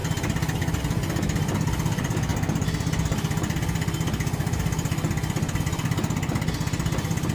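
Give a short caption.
Small engine of a motorized outrigger boat running steadily at cruising speed, with a constant low drone.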